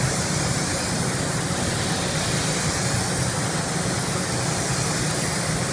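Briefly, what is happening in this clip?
Compressed-air paint spray gun hissing steadily as the colour coat is applied.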